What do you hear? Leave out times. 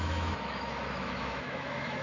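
Automated side-loading garbage trucks at work.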